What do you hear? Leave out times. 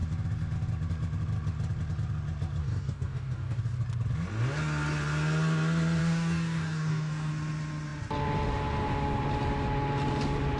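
Polaris snowmobile engine idling.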